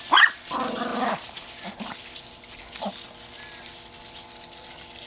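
Small dog barking once, then growling briefly while tugging on a garden hose in play; a couple of soft scuffs follow.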